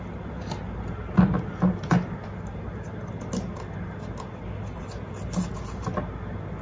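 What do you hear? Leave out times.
Scattered light clicks and taps of small screws, a small driver and carbon-fibre plates being handled while a quadcopter frame's top plate is screwed down hand-tight, over a low steady hum.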